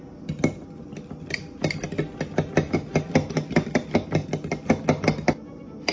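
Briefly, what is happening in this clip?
A fork beating egg wash in a small glass bowl. After a few single taps.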